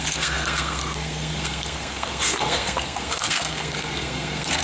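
Fingers picking through foil-wrapped nachos: scattered soft crackles of aluminium foil and corn chips, a few sharper clicks about two and a half to three and a half seconds in, over a faint steady low hum.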